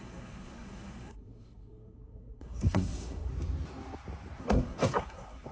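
Land Rover Defender 90's electric sunroof motor whirring steadily, then a door shutting with a loud thud about two and a half seconds in. Near the end come two sharp clunks from the rear door's latch.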